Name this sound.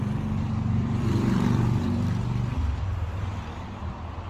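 vehicle engine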